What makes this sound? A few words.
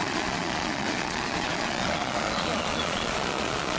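stream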